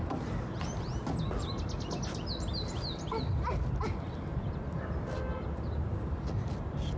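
Scattered light knocks as a child climbs metal playground stairs. A small bird chirps in a quick run of high notes during the first half.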